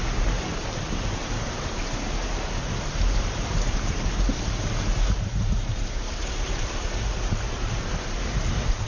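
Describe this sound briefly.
Steady rush of water, with wind rumbling on the microphone.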